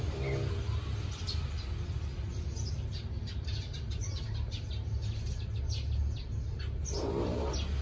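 Sphynx kitten suckling at its mother's teat: scattered quick, soft clicking and chirping sounds over a steady low rumble, with a short pitched sound near the end.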